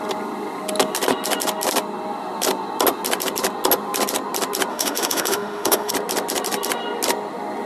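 Manual typewriter typing: irregular sharp clacks of the typebars striking the paper on the platen, in quick runs from about a second in until near the end.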